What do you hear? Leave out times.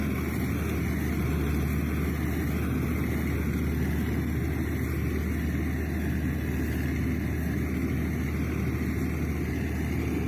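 Steady engine-like drone over a low hum.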